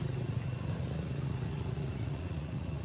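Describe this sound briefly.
A steady low rumble with a constant thin high-pitched whine over it.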